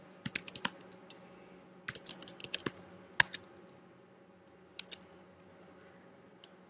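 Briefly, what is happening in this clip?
Typing on a computer keyboard: short runs of keystrokes with pauses between them, over a steady low hum.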